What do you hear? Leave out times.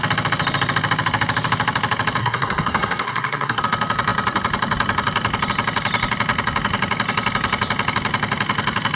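RETROL SE-02 model steam engine running steadily and free, with no load on it, on its first steam; the running gives a rapid, even beat. It is running really, really nice.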